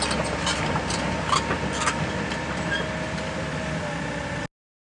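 Caterpillar 317 crawler excavator's diesel engine running while the machine works, with a run of sharp clicks and clanks in the first two seconds. The sound cuts off abruptly near the end.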